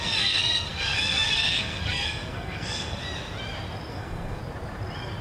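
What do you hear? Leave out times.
Monkeys squealing and screeching in many short, high calls.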